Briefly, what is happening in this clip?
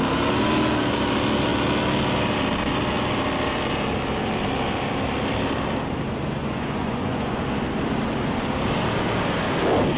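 Engines of Donzi 43 ZR and 38 ZR powerboats running at speed.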